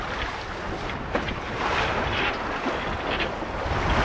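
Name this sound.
wind and water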